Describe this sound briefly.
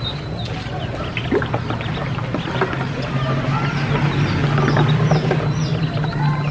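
A brood of yellow ducklings peeping over and over in many short high calls while they peck at feed in a plastic tub.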